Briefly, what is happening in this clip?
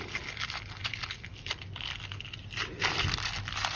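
Small clear plastic bag crinkling faintly as it is handled, with irregular light crackles, as the screw is taken out of it.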